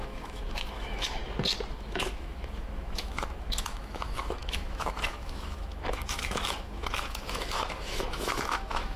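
Close-miked eating sounds: a small metal utensil clicking and scraping against the inside of a cooked brown crab's shell, with chewing in between. The clicks come irregularly, several a second.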